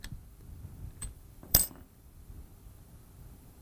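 Small metal parts clinking as the nut is taken off a gas regulator's rubber diaphragm and plug assembly, a few faint clicks and one sharper, ringing clink a little under two seconds in.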